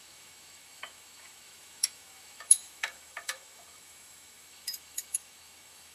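Irregular sharp metallic clicks and clinks, about ten of them, from a wrench working the engine's mounting bolts as they are tightened down.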